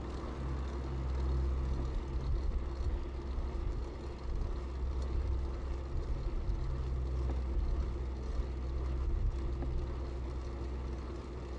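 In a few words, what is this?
bicycle ride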